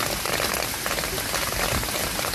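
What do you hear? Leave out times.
Light rain falling into a shallow puddle.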